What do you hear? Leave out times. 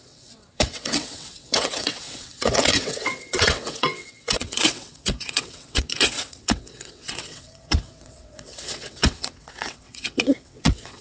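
A narrow-bladed hand digging tool chopping and scraping into dry, crumbly soil.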